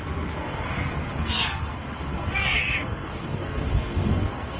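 Stray cats squabbling: two short, high, wavering cat cries about a second apart, the first about one and a half seconds in.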